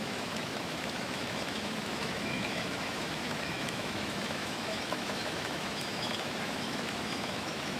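Steady rain falling: an even hiss with small scattered drop ticks and one slightly louder tick about halfway through.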